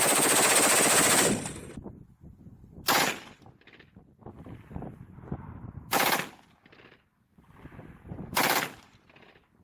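An HK21-pattern 7.62x51mm belt-fed machine gun (an HK91 with a Vollmer HK21 conversion kit) firing full auto. One sustained burst of about a second and a half, then three short bursts a few seconds apart.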